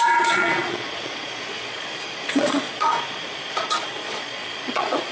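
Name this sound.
cooking pot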